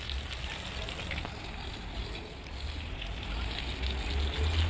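Water from a garden hose spraying and splashing onto a soaked, foamy wool rug, a steady hiss, over a low rumble that gets louder near the end.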